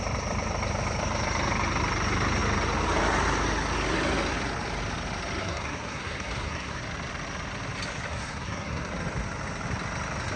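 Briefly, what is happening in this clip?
Scania R450 tractor unit's 13-litre inline-six diesel idling steadily.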